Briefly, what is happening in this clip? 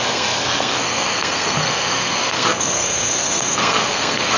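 A steady, high-pitched insect chorus that cuts out and back in several times, over outdoor ambience with a few sharp clicks.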